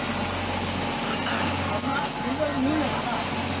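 Stick arc welding: the electric arc crackling and hissing steadily while a pipe flange is welded, over a steady low hum.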